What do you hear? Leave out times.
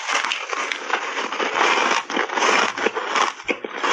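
Close-up crunching and chewing of refrozen ice chunks dusted with matcha powder, the ice cracking between the teeth in a rapid, continuous run of crisp crunches, picked up close by a clip-on microphone.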